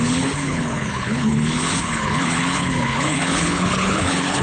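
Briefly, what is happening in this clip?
Turbocharged Chevrolet Chevette drift car sliding, its engine revving up and down over and over with tyres squealing.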